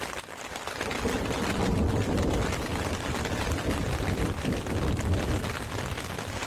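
Heavy rain from a thunderstorm, a dense patter with a low rolling rumble of thunder that swells twice.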